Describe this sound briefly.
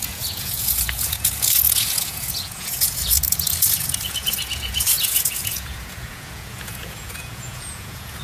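Dry leaves rustling and crackling in irregular clicks over a low rumble, with a few faint bird chirps.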